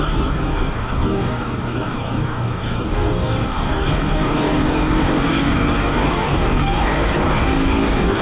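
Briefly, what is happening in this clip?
A road vehicle on the move: steady engine and road rumble.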